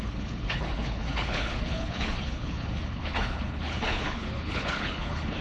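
Deep, steady rumble of a diesel locomotive standing in the station with its engine running, under regular footsteps on the footbridge.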